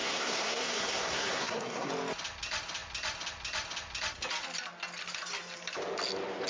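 DeWalt cordless drill whining steadily as it bores through a body panel, cutting off abruptly about one and a half seconds in. Then irregular metallic clicks and rattles of an engine crane and its chain as a race-car engine is hoisted out for an engine change.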